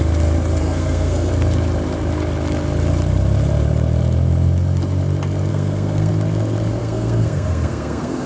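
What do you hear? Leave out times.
Roof-top civil-defence siren winding down.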